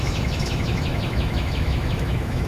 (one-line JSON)
{"title": "Riverside Fitness Park, Bluffton, IN, USA - Early morning birdsong, Riverside Fitness Park, Bluffton, IN", "date": "2019-04-13 07:45:00", "description": "Early morning birdsong, Riverside Fitness Park, Bluffton, IN", "latitude": "40.74", "longitude": "-85.17", "altitude": "247", "timezone": "America/Indiana/Indianapolis"}